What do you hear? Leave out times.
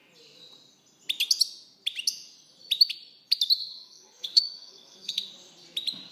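European goldfinch singing.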